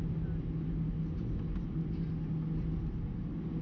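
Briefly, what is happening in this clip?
Airbus A320-214's CFM56 jet engines at taxi power, heard inside the cabin beside the wing as a steady low rumble with a steady hum.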